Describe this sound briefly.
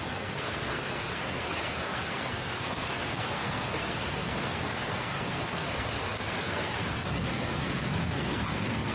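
Steady rain falling on leaves: an even hiss with scattered ticks of single drops.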